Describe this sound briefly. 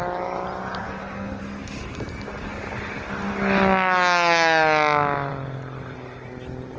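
Aerobatic display aircraft flying past overhead, the engine sound swelling and sweeping in pitch as each one passes.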